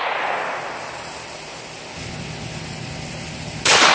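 A bolt-action rimfire rifle fires one sharp shot near the end, with the echo of the previous shot dying away at the start. About two seconds in, a low steady engine hum from a vehicle sets in underneath.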